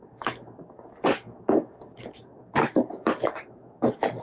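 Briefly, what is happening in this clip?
Tarot cards being handled and cut: an irregular series of short, sharp card slaps and snaps, about twenty in all, some louder than others.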